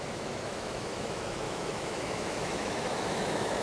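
Steady rush of a mountain river flowing through a rocky canyon below, slowly growing a little louder.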